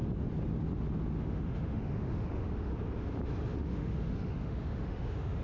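Motorcycle engine running steadily at highway cruising speed, under a constant rush of wind over the microphone.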